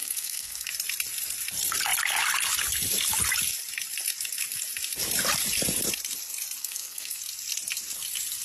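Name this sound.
knife chopping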